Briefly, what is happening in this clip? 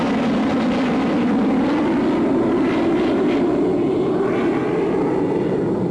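English Electric Lightning jet fighters in flight, a continuous jet roar whose tone sweeps slowly as in a flyby.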